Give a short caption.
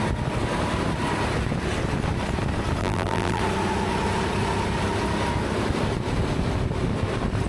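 Racing kart engine running hard, its pitch rising and falling as it accelerates out of corners and eases off into them.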